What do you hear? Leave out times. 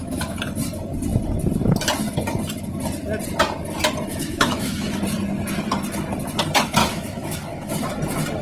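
Concrete pan mixer running steadily, its blades and roller churning sand and cement with a constant rattle of grit and many small clicks.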